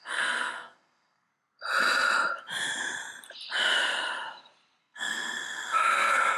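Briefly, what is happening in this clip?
A person making a string of short wordless mouth and voice sounds.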